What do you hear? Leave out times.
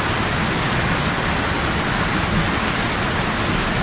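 Steady rain falling: an even hiss of rain with scattered small ticks of single drops.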